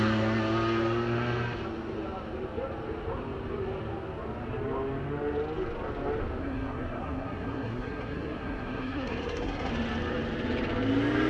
British Motorcycle Grand Prix ... moto grand prix ... free practice two ... copse ... lavalier mics clipped to sandwich box ...